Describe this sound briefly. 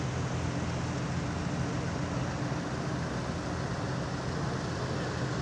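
Diesel engines of a column of farm tractors running as they drive past, a steady low engine hum over road noise.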